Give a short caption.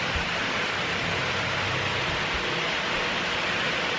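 HO and N gauge model trains running on their tracks: a steady whirring rumble of motors and wheels on rail.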